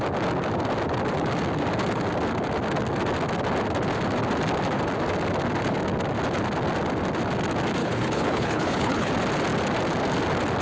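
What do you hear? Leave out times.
Steady rush of wind and road noise from a moving car, heard at its open side window, with wind buffeting the microphone.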